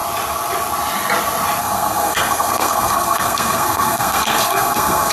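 Small, sharp plastic clicks and taps from handling and pressing a circuit board down onto a blend-door actuator's plastic housing and pins, scattered and irregular, the loudest about four and a half seconds in. A faint steady tone sits underneath.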